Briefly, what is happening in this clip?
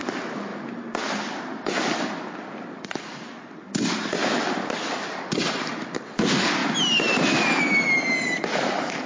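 Consumer aerial fireworks going off in quick succession: dense crackling and popping bursts.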